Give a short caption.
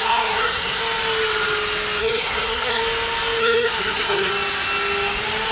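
A steady machine whine with a clear pitch and overtones, its pitch slowly wavering up and down.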